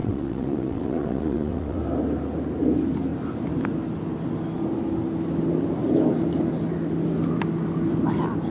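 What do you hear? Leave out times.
Distant engine noise from passing traffic: a low rumble.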